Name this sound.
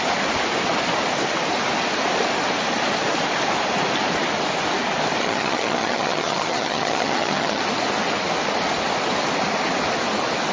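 stream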